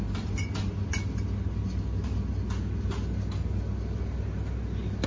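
Glass drink bottles clinking against each other and the chiller's wire shelf as a glass soda bottle is taken out, several sharp clinks over a steady low rumble.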